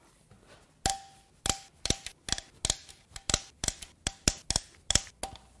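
Ratchet wrench clicking as it backs off camshaft bearing-cap bolts on an aluminium cylinder head: sharp, irregular clicks about four a second, starting about a second in.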